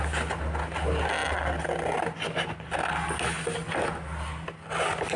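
A sheet of drawing paper rustling and scraping in irregular strokes as it is handled and slid across a tabletop, with a few sharp clicks. A steady low electrical hum runs underneath.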